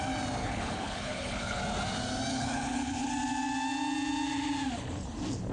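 Brushless motors and propellers of a small FPV racing quadcopter, heard from its onboard camera: a steady, pitched whine over a rushing rumble, drifting gently in pitch. Near the end the whine drops sharply and swoops back up as the throttle is cut and punched again.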